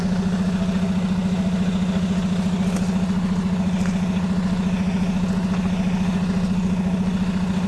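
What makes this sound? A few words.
truck engine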